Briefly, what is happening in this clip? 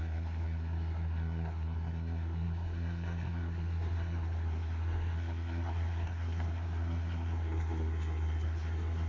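Small crawler bulldozer's diesel engine running steadily under load.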